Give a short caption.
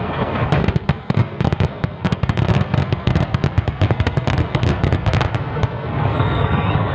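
Fireworks display: a rapid, continuous run of sharp bangs from bursting shells over a crackling hiss.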